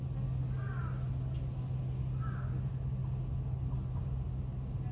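A steady low hum runs throughout. Over it, an insect chirps in short bursts of rapid high pulses, and two brief bird calls come about a second and two and a half seconds in.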